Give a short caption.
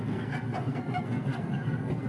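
Park toy train running at a steady pace, a continuous low rumble heard from on board.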